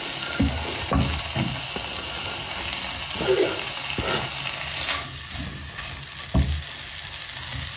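Boiled chicken pieces landing in hot oil in a non-stick frying pan and sizzling steadily, with a few soft knocks and scrapes as a silicone spatula pushes them off a wooden cutting board.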